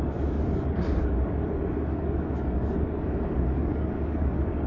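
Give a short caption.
Cat 306 mini excavator's diesel engine running steadily.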